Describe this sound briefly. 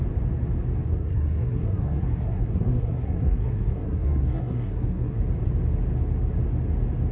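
Steady road noise of a car cruising at highway speed, heard from inside the cabin: an even low rumble of tyres and engine with a faint steady hum above it.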